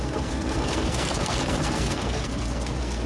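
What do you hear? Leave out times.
Inside the cab of a 2020 Kia 4x4 driving on a rough gravel dirt road: steady engine and drivetrain hum with the rumble of tyres over gravel and rocks.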